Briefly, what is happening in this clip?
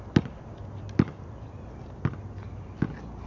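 Basketball being dribbled on an asphalt lot.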